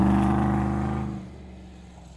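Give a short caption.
Ram 2500 Power Wagon's 6.4-litre HEMI V8 pulling the truck along a snowy road, growing louder as the truck comes close, with tyres hissing through the snow.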